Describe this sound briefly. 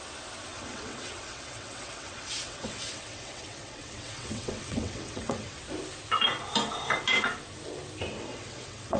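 Onions, chopped tomatoes and turmeric frying in oil in a non-stick pan with a low steady sizzle, while a wooden spoon stirs and scrapes against the pan.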